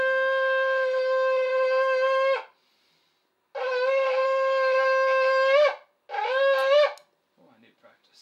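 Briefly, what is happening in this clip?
A shofar is blown in three blasts.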